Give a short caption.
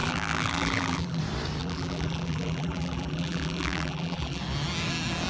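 Several motocross dirt bikes riding the track together.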